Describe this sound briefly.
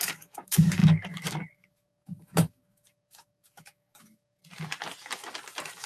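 A mailing envelope being opened by hand with scissors: a string of crisp paper crackles, snips and crinkles with a few dull handling knocks.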